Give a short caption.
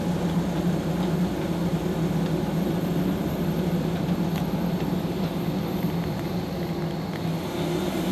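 Steady drone of a parked jet airliner on the apron: an even rushing noise with a constant low hum underneath, unchanging throughout.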